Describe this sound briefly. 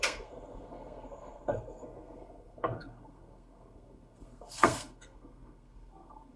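Kitchen knife slicing garlic cloves on a cutting board: about six sharp, separate knocks of the blade hitting the board at irregular intervals.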